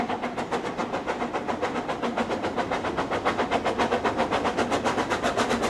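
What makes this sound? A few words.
steam train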